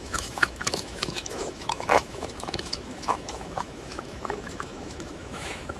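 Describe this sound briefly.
A dog chewing on a piece of pine: faint, irregular crunches and clicks of its teeth on the wood.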